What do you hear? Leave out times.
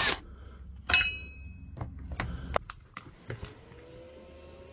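Hands working on a cordless rotary hammer's plastic housing as its screws are taken out.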